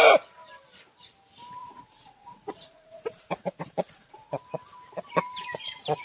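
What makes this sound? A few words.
rooster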